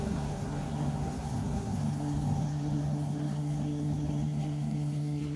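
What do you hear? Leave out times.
Tractor-driven wheat straw chopper running steadily: a constant low engine drone under the hiss of straw being chopped and blown, the whole sound slowly growing quieter.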